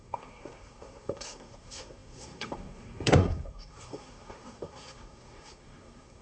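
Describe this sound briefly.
Sharp knocks and clicks at a wooden room door.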